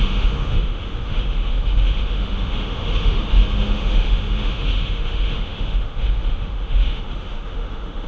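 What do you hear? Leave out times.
50cc motorbike engine running steadily under way, its note wavering slightly with the throttle, under heavy wind rush on the helmet-mounted microphone.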